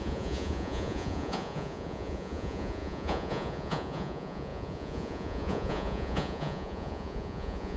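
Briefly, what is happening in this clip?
New York City subway train pulling into an underground station: a steady rumble with wheels clacking over rail joints.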